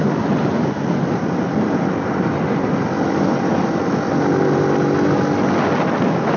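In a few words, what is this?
motorcycle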